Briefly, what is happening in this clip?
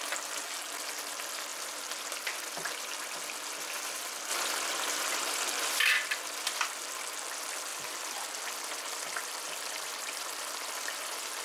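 Squash and chicken curry simmering and sizzling steadily in a wok as its sauce cooks down.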